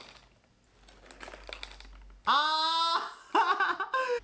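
Thick card pages of a pop-up book rustling and flapping as they are turned, then a man's loud, delighted exclamation rising in pitch about two and a half seconds in, followed by laughter.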